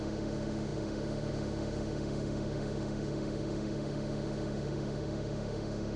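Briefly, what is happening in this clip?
Mokai jet-propelled kayak's engine running steadily at speed, with the rush of its jet wake.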